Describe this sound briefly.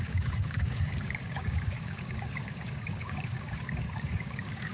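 Small stream running: a steady wash of flowing water.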